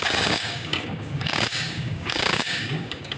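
Socket ratchet wrench clicking in three short bursts as it turns the stator mounting bolts inside a motorcycle's crankcase side cover.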